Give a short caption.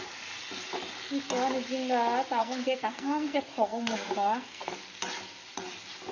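Slotted metal spatula stirring and scraping food in a steel kadai, the scrapes squealing in wavering pitches, with clicks of the spatula against the pan over a steady frying sizzle.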